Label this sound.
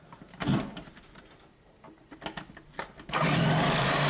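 reciprocating saw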